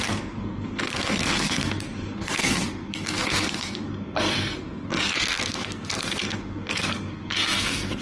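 Plastic instant-noodle packets and a sauce pouch crinkling and rustling as they are handled and shifted around, in a string of irregular bursts.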